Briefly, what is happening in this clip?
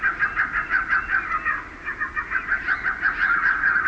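Sparrows chirping in a dense, rapid, steady chatter: a sparrow lure call played through a loudspeaker to draw the flock onto glue-stick traps.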